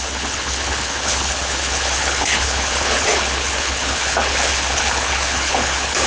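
Coated potato cubes deep-frying in hot oil in a steel kadhai, a freshly added batch sizzling steadily with a few sharp crackles.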